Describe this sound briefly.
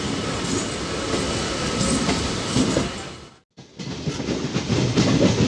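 Ride noise from inside a moving electric multiple-unit (EMU) suburban train by an open window: steady wheel-and-rail noise with many quick clicks from the wheels over the track.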